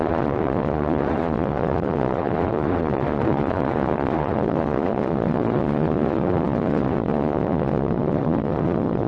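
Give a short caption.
Steady, loud wind rush buffeting the microphone of a motorcycle riding at road speed, with the bike's road noise underneath.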